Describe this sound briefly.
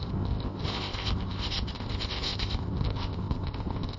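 Wind rushing over a bicycle-mounted camera's microphone while riding along a road, loud and steady, with frequent sharp clicks.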